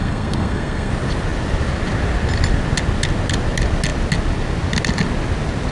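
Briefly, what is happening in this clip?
A hammer tapping metal roof clips over a heating cable on asphalt shingles: irregular, sharp, light metallic clicks and taps, coming in two busy clusters with a lull between them.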